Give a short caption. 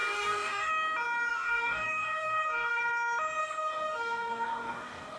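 Several Italian two-tone emergency sirens on a police escort convoy, sounding out of step with each other over passing vehicle engines.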